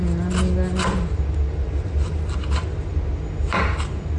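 Kitchen knife cutting young jackfruit on a wooden chopping board: a few sharp knocks of the blade hitting the board, the loudest about a second in and near the end, with softer slicing ticks between.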